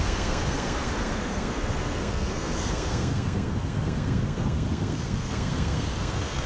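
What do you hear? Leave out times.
Small sea waves washing up onto a sand and pebble beach, with wind buffeting the microphone and adding a low rumble.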